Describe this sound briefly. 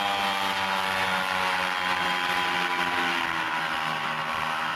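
Walkerjet RR paramotor engine and propeller on a powered paraglider trike, running hard at a steady pitch.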